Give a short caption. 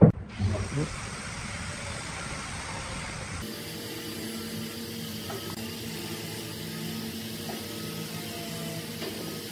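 A steady motor-like hum and hiss.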